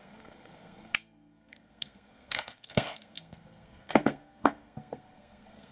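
A run of sharp clicks and clacks from metal locking pliers and a plastic eyelet-setting clamp being handled on a wooden table while closing a metal corset eyelet.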